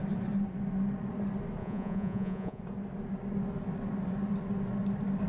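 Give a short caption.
Egg omelette frying in a nonstick pan, with a few light clicks of a spatula against the pan.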